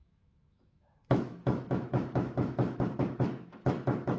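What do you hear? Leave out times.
Knocking on a car body panel during paintless dent repair: a few scattered knocks and scrapes.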